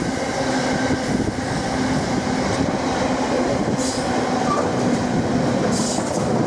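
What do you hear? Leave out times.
Intermodal freight train's container flat wagons rolling past at speed: steady heavy wheel-on-rail rumble with occasional sharp clicks.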